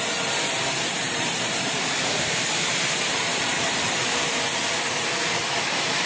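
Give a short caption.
Steady din of sawmill machinery running in a timber mill hall: saws and their drives going without a break, heaviest in the high, hissy range.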